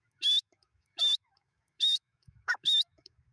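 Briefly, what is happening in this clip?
Grey francolin calling.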